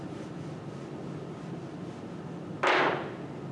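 Whiteboard eraser against the board: one short, sharp, loud swish-knock about three seconds in, over a steady quiet room hum.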